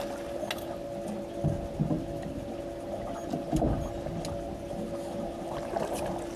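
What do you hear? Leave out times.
A hooked channel catfish being played alongside a pontoon boat: water splashing and sloshing at the side, with a few dull knocks against the boat, over a steady low hum.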